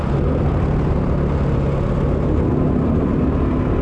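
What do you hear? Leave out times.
Kart's single-cylinder 200cc four-stroke (GX200, 6.5 HP) engine running hard, heard onboard.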